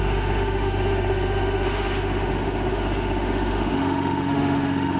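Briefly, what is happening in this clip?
John Deere tractor diesel engine running hard as the tractor is held up on its rear wheels in a wheelie.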